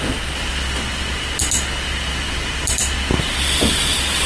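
Computer mouse clicking twice, about a second and a quarter apart, each click a quick double tick, over a faint low hum.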